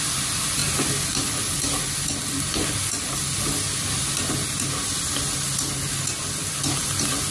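Green beans and coral mushrooms sizzling in a wok as they are stir-fried with wooden chopsticks. The chopsticks click against the pan irregularly, about a dozen times from about half a second in. The sizzle comes from the juice the mushrooms have released into the wok.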